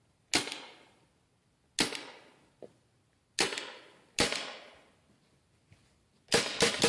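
CO2-powered paintball gun firing, running on a CO2 tank that is getting low: four single shots a second or so apart, then a rapid string of about five shots near the end, each a sharp crack that fades out briefly.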